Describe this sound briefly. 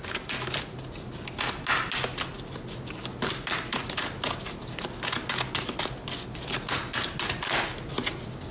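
A deck of cards being shuffled by hand.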